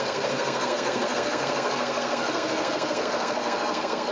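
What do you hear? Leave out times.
Bowl coring machine running.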